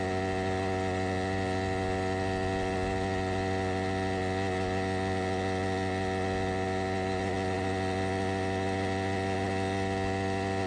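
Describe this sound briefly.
Stihl MS460 chainsaw's single-cylinder two-stroke engine, mounted on a motorized bicycle, running at a steady cruising throttle: an even, unchanging drone that holds one pitch throughout.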